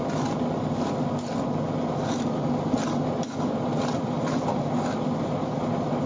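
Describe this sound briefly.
Metal spatulas chopping and scraping a tomato and cream mixture on a chilled metal pan.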